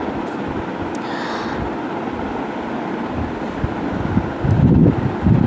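Steady, faint background noise: a hiss with no distinct events, in a pause between speech. A faint low sound rises briefly near the end.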